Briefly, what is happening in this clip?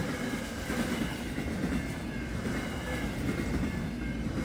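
Aurizon intermodal freight train rolling through a level crossing: a loud steady rumble and clatter of wagon wheels on the rails.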